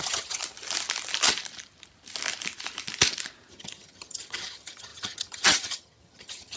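Yellow padded mailing envelope crinkling and tearing as it is pulled open by hand, with a few sharper rips, one a little under one and a half seconds in and the loudest about five and a half seconds in.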